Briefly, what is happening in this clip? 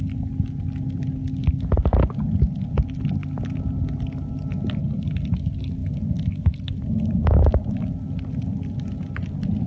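Muffled underwater sound from a camera held below the surface while snorkelling: a continuous low rumble with a steady low drone, broken by sharp knocks and crackles.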